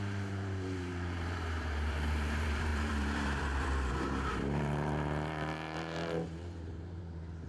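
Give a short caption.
Rally cars' engines running hard on a twisty stage, one car after another.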